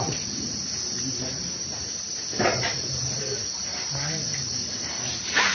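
Steady high-pitched insect chorus, an unbroken buzz. Two brief knocks or rustles stand out above it, about two and a half seconds in and again near the end.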